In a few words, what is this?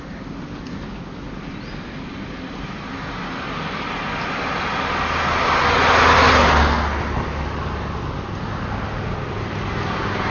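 passing car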